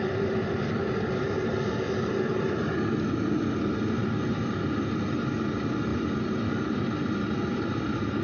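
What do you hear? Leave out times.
Aluminium melting furnace's burner running with a steady, loud roar and a few held tones, unchanged throughout.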